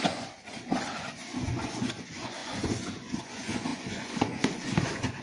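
Leather combat boots stepping and shifting on a rag rug over a wooden floor: irregular soft thuds and rustles.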